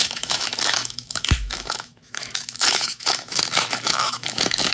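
Foil wrapper of a Pokémon Scarlet & Violet booster pack crinkling and tearing as it is ripped open by hand, a run of sharp crackles with a short pause about two seconds in and a brief low bump just before it.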